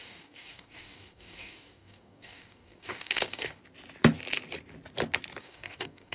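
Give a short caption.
Hands squeezing, stretching and kneading slime, making sticky crackling, popping and tearing sounds.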